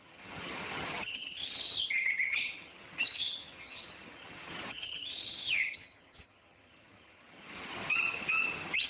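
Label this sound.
songbird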